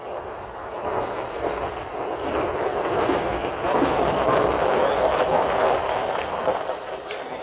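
Electric-converted Mitsubishi L200 pickup rolling slowly across gravel, its tyres crunching, with a few knocks and rattles from the truck. The sound builds as the truck comes close about halfway through, then fades as it moves off.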